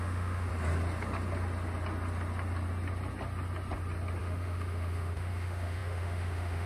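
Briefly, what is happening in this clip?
Komatsu D31A bulldozer's diesel engine running steadily with a deep, even hum, swelling slightly in level a couple of times as it works.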